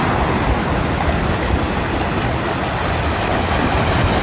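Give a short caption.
Sea waves breaking and washing up a pebble shore.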